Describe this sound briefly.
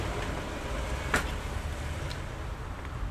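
Small corded electric screwdriver whirring in several short bursts as screws come out of a laptop's motherboard assembly, mixed with light clicks of tools and small parts, over a low steady hum.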